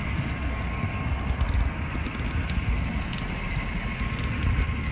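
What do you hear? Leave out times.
HO-scale model train rolling along the track, heard from a camera riding on its flatcar: a steady low rumble of wheels and track vibration with a faint steady whine and occasional short clicks.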